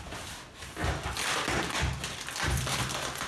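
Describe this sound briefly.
A single sharp knock.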